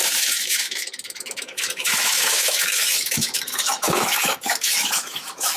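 Dry boxed cake mix poured from its bag into a glass mixing bowl: a rustling, hissing pour with the bag crinkling, and a few sharp knocks about three and a half seconds in.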